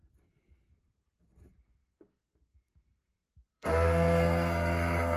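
Vacuum desoldering gun's built-in suction pump running for about a second and a half, a steady low hum that starts abruptly about three and a half seconds in and then fades out. The trigger has been pulled to suck molten solder off a header-pin joint.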